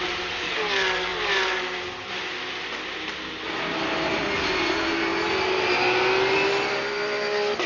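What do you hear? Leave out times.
Porsche 911 GT3 Cup race cars' flat-six engines running loud at racing speed, revving up through the gears with repeated rises and sudden drops in pitch at each shift.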